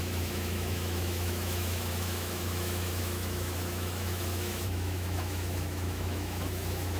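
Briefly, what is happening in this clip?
Outboard motor running at a steady trolling speed, a constant low drone, with the rush of water along the hull.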